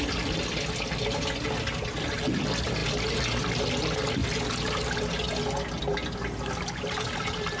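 Liquid pouring from an enamel bowl and trickling over a flat surface, with many small drips and crackles throughout.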